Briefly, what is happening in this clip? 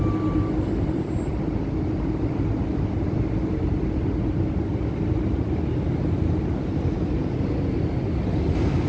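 Steady outdoor city ambience.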